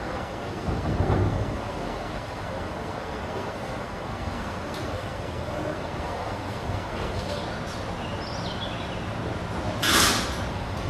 Funicular, Fribourg - Funicular in Fribourg: going down from the rear platform (opened)
Going down at the rear of the funicular of Fribourg, recording from the rear platform.
Recorded with a MS Setup Schoeps CCM41 + CCM8 in a Cinela Pianissimo Windscreen
on a Sound Devices 633
Recorded during the Belluard Festival in Fribourg
Fribourg, Switzerland, 29 June 2018, 09:00